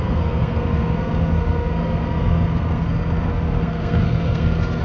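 A steady low engine-like drone with a faint even hum, and a couple of short clicks near the end.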